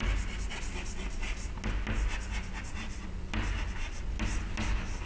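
Chalk writing on a chalkboard: soft scratching strokes broken by about six sharp taps as the chalk strikes the board.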